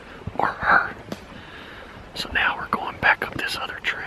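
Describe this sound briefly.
A man whispering in short phrases with pauses between them.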